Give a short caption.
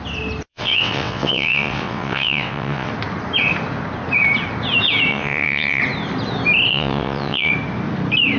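Small birds chirping in the trees.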